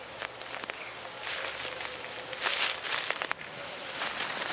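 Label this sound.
leaves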